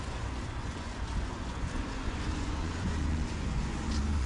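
Wind rumbling on the microphone, with a motor vehicle's engine hum growing louder from about two seconds in.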